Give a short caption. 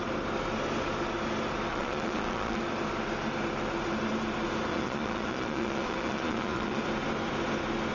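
John Deere 4020 six-cylinder tractor engine running steadily under load, pulling wagons up a road grade, heard from inside the cab.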